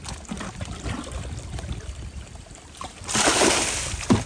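Spring water trickling from an iron pipe into a muddy pit; about three seconds in, a splash lasting about a second as muddy water is bailed with a bucket.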